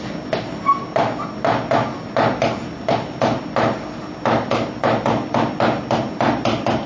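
A pen tapping and clicking against the glass of a touchscreen writing board as a line of handwriting is written: a run of uneven sharp taps, about two or three a second.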